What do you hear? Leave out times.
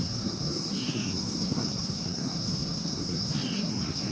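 A steady, high-pitched chorus of insects such as crickets. Birds give scattered short, falling chirps over it.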